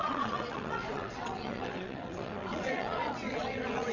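Background chatter: several people talking at once, no single voice standing out.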